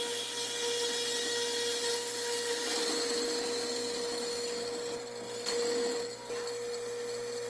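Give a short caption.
PURE juicer's electric grinder running with a steady hum while whole spices (cinnamon sticks, star anise, cardamom, pepper and cloves) are forced through it, crunching and grinding.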